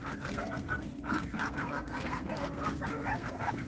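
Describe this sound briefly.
An animal's short calls, repeated many times, over a steady low background hum.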